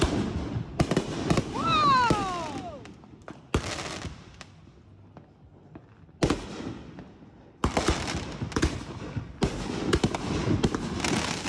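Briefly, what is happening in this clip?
Fireworks display: a rapid run of aerial shell bangs with crackling.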